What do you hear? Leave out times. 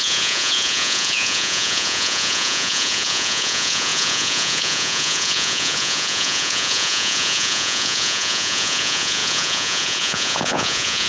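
Steady rain falling onto a flooded creek: an even high hiss with scattered ticks of drops.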